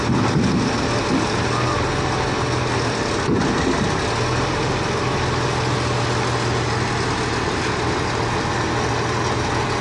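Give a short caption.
Heavy diesel engine idling steadily.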